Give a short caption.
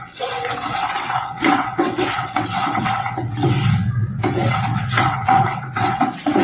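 A wooden spatula stirs and scrapes fox nuts (makhana) around a non-stick pan as they roast in a little oil.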